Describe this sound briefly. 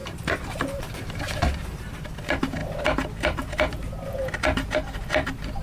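A chisel pushed by hand chops and pares waste wood from between dovetail pins, giving a run of sharp, irregular clicks and cracks.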